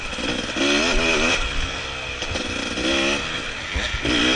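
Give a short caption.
Dirt bike engine revving up and down over and over as the rider works the throttle through the trail, with knocks and rattles from the bike over rough ground.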